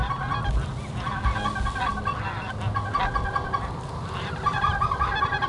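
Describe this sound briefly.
A flock of snow geese calling: a steady din of many overlapping honks, with wind rumble on the microphone.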